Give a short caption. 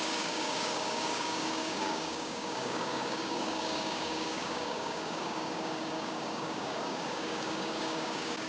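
Steady hiss of rain falling on a wet city street.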